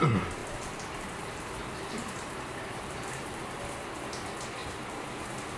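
Shower running: a steady spray of water hissing in a small enclosure. Just after the start, a brief louder sound falls in pitch.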